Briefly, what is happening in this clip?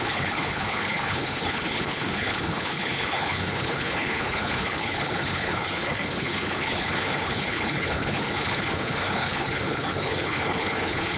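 Compressor-driven borehole drilling rig running loud and steady: a constant machine drone with steady high whining tones on top.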